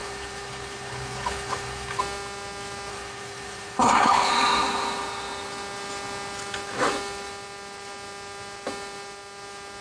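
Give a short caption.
Steady electrical hum.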